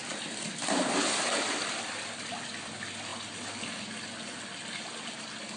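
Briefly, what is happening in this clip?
Swimming-pool water splashing and sloshing as a small dog that has just jumped in paddles across the pool.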